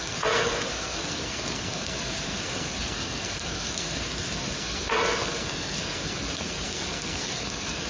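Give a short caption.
Steady rain falling on a pond and foliage.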